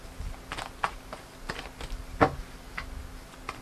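Tarot cards being shuffled by hand: irregular light clicks and snaps as the cards strike each other, the loudest snap about two and a half seconds in.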